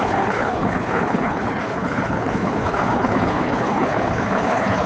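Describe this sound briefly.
A JR West 207 series electric commuter train running slowly into a depot's cleaning track.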